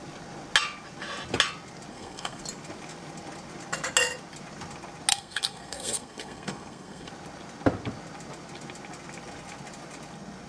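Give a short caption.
Metal ladle clinking and knocking against a metal canning funnel, glass jars and an enamel pot as hot pickles and brine are ladled into jars, with scattered sharp clinks over a steady low background.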